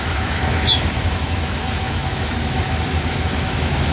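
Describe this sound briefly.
Isuzu Giga truck's diesel engine running steadily as the truck stands on a steep wet climb where its rear wheels have been slipping, with passing road traffic.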